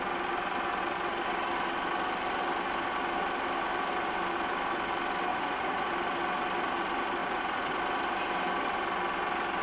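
Super 8 film projector running: a steady mechanical whir and clatter from its motor and film-advance mechanism, unchanging throughout.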